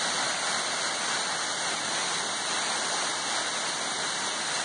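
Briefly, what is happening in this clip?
A tall waterfall: a steady, even rush of water pouring down a rock face.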